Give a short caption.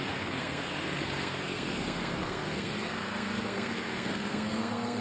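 Electric motors and propellers of an FPV model aircraft, heard through its onboard camera with heavy wind rush over the microphone.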